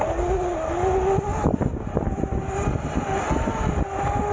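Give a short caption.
Modified Sur-Ron L1e electric dirt bike riding hard on a dirt track: the motor's whine rises and falls in pitch with the throttle, over a steady rumble of wind and tyres.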